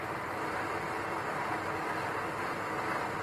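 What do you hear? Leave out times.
BRS-12A multi-fuel camping stove burner running as it comes up to temperature after priming, the fuel now vaporising into a blue flame.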